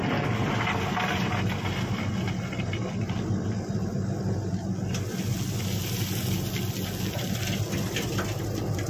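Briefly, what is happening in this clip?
Shantui SE135 hydraulic excavator's diesel engine running under load as it digs and swings.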